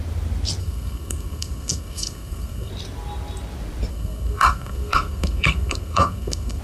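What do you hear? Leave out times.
Purple glitter slime squeezed and pressed by fingers on a ceramic plate, making quiet sticky clicks and pops. They come in scattered ones and twos.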